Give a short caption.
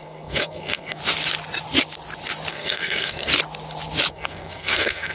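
Glossy slime being kneaded, stretched and squeezed by hand in a glass bowl, giving irregular sharp sticky pops and clicks.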